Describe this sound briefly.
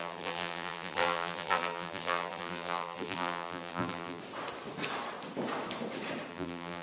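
Hoofbeats of a Thoroughbred gelding cantering on arena footing.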